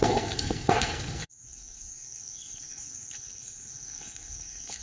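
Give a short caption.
Burning brush crackling and popping.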